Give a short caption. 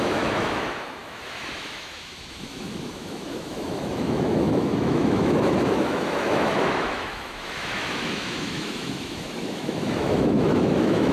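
Sea waves washing.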